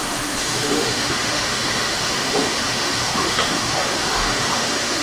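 A steady hiss of kitchen background noise, with one sharp knock of a steel cleaver on a wooden cutting board about two-thirds of the way through.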